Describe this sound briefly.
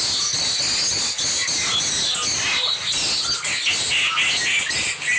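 A dense, continuous din of many birds calling at once: chattering, chirps and squawks.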